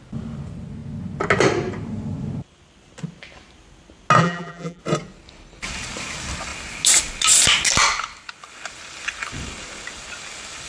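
A can of Monster Energy opened by its pull tab: sharp snaps with a short fizzing hiss of escaping carbonation, after a few handling clicks and knocks.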